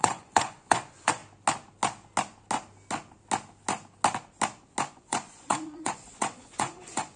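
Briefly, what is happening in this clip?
Indian ringneck parakeet pecking at a plastic pencil box with its beak.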